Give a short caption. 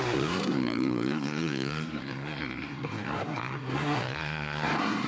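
Motocross bike engine revving hard, its pitch climbing and dropping again and again as the rider twists the throttle and shifts.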